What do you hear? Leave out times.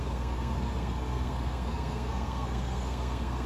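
Engines of a mobile crane and a log bronc boat running in a steady low drone.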